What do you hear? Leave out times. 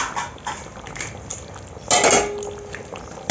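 Metal ladle scraping and clinking against a metal kadai while stirring chicken curry gravy, in several short, irregular strokes.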